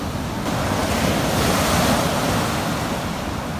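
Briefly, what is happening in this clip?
Surf breaking and washing up a sandy beach, a steady rush of water that swells and ebbs with each incoming wave.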